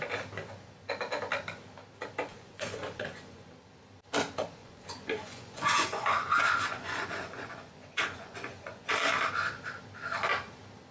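Small clicks, taps and clatter of 2013 Mac Pro computer parts being handled and fitted together by hand on a tabletop. There is a sharper knock about halfway through and two longer scraping rubs later on.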